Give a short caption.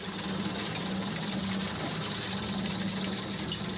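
Old farm tractor's engine running steadily while the tractor drives over a rough dirt track.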